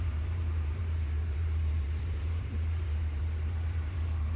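An engine idling steadily shortly after a cold start, a constant low drone with no change in speed.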